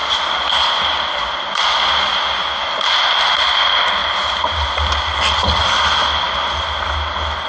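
Ice hockey play: skate blades scraping the ice, with sharp clacks of sticks and puck every second or so, the loudest about three seconds in and again a little past five seconds. A steady high-pitched hum runs underneath.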